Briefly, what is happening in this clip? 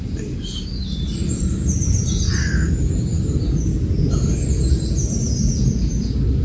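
Garden birds chirping and singing in short scattered phrases, over a steady low outdoor rumble.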